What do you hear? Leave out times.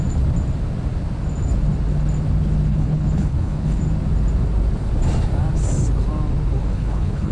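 Coach engine and road noise inside a moving bus cabin: a steady low rumble with an engine hum, broken by a few brief clicks and rattles.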